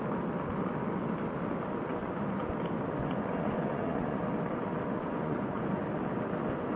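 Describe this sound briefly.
Paramotor trike's engine and propeller running steadily in flight, picked up through a Bluetooth headset microphone.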